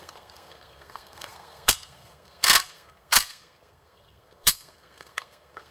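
Kalashnikov-pattern rifle being handled and its action worked: four loud, sharp clacks spread over about three seconds, the second one a little longer, then two fainter clicks.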